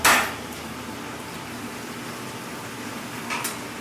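One hard chop on a plastic cutting board just after the start, as pork rib bone is cut, then steady kitchen noise with a lighter knock about three and a half seconds in.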